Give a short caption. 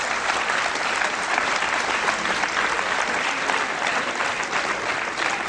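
Live audience applauding a punchline: dense, steady clapping.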